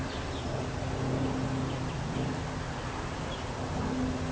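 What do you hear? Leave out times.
Steady low droning hum with a constant pitch throughout. A few faint, short, high bird chirps are scattered over it.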